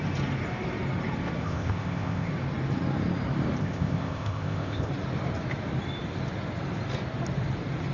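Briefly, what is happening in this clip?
Street noise: steady road traffic with voices in the background.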